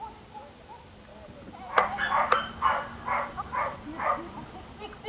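A dog barking in a quick series of about seven barks, starting about one and a half seconds in, with a few fainter sounds after.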